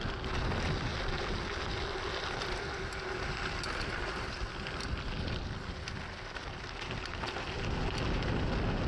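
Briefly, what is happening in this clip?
Wind buffeting the camera microphone on a mountain bike descending fast, with a heavy low rumble of the tyres on the dirt and gravel road and many scattered rattles and clicks from the bike over the rough surface.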